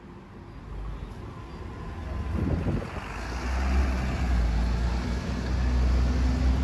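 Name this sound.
bus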